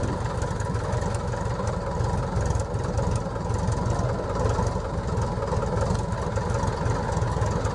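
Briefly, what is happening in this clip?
Piper J-3 Cub's engine running steadily at low power, propeller turning.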